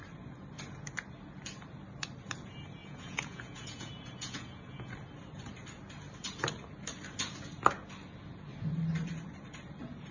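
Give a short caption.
Handling noise as a small plastic kids' camera is worked out of its soft silicone case: scattered light clicks and taps.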